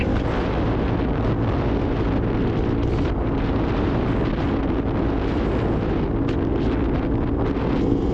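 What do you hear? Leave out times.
KTM sport bike's single-cylinder engine running steadily at highway cruising speed, about 85 km/h in sixth gear, with wind rushing over the microphone.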